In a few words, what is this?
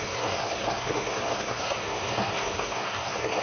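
stream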